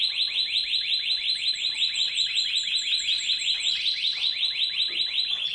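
Spanish timbrado canary singing a long, unbroken trill of quickly repeated high notes, about eight a second.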